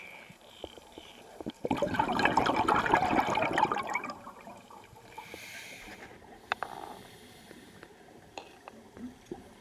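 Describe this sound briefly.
Scuba diver's exhaled air bubbling out of the regulator, heard underwater.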